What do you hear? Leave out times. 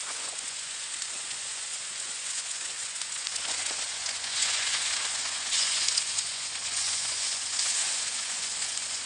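Sirloin steak, chicken, peppers and onions sizzling on a hot oiled cooking stone, a steady frying hiss as the steak sears.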